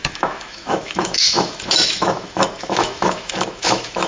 Villeneuve-d'Ascq, France - Laboratoire de Biochimie - UGSF - Villeneuve d'As
Villeneuve d'Ascq (Nord)
Université de Lille
Laboratoire de biochimie
Ambiance